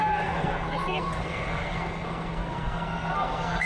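Stadium crowd murmuring during play. Near the end a referee's whistle gives a sharp, loud blast, signalling the try.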